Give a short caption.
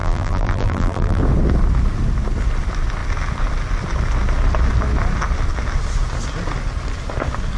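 Car driving on a gravel road: steady tyre and road noise with wind on the microphone.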